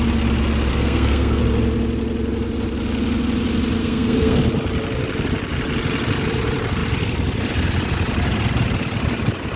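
Diesel engine of an Alexander Dennis Enviro400 double-decker bus running as the bus pulls away from the stop. The engine note is steady and louder in the first half, then eases as the bus moves off.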